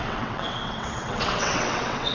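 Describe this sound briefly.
Table tennis ball clicking a few times on the table and bats, mixed with several short high squeaks in a large hall.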